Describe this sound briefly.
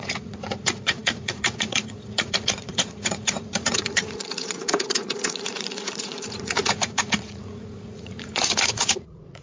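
Hands pressing and squishing slime.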